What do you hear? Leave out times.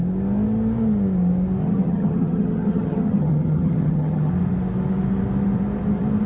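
Chevy Cruze hatchback's turbocharged four-cylinder engine at full acceleration, heard from inside the cabin.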